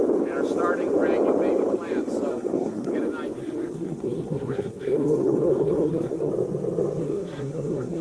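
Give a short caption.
Small boat's motor running steadily as the boat moves along, with wind on the microphone.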